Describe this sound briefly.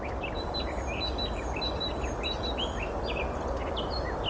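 Small songbirds singing.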